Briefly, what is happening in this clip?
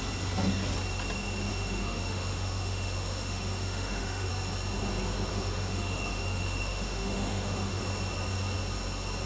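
Steady, loud low rumble of a large jet aircraft in flight with its main landing gear extended: airflow and engine noise under the fuselage, with a faint steady high whine.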